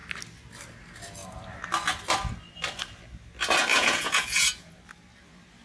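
Metal clinking and scraping against a large aluminium cooking pot: a few light clicks, a couple of clinks in the middle, then a louder scrape lasting about a second.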